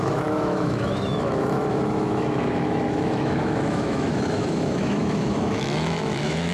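Dune buggy engine running hard at high revs as the buggy climbs a sand dune, its pitch wavering, with a brief rise in revs about five and a half seconds in.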